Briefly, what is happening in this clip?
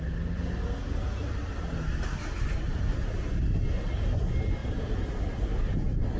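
Street ambience.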